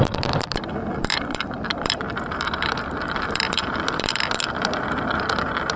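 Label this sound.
marble run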